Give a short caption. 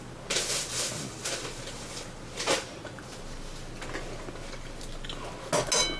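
Scattered light clinks and knocks of a drinking glass and tableware being handled.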